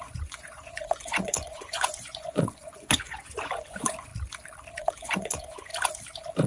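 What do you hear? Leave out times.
Water trickling and dripping, with many small clicks and knocks.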